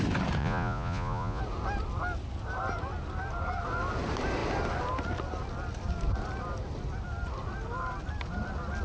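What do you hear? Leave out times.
A flock of geese honking steadily overhead.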